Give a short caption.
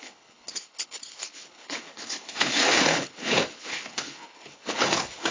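Scissors blade dragged along the taped seams of a cardboard box, slicing through the packing tape in a long series of short scrapes and clicks with pauses between.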